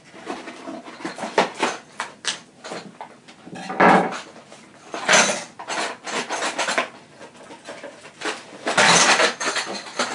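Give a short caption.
A shipping package being torn open by hand and its contents handled.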